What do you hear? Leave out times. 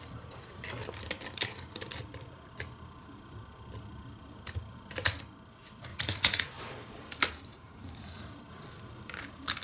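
Irregular small clicks, taps and rattles of a Hot Wheels Power Lift Garage plastic playset and a die-cast toy car being handled.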